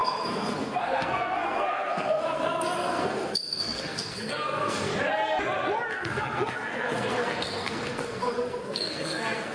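Live basketball game sound in a gym hall: the ball bouncing on the floor under a steady babble of indistinct voices, echoing in the large room. A sharp bang comes a little under three and a half seconds in.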